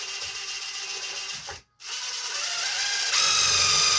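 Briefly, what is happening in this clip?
Cordless drill boring a rivet hole through sheet metal into a steel bicycle frame.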